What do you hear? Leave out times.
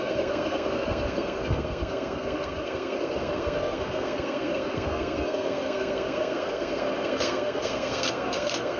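Lincoln Idealarc 250 transformer welder humming steadily.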